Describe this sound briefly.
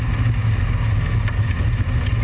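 1835 cc VW air-cooled flat-four engine of a sand rail running loud and steady at cruising speed, close to the on-board microphone.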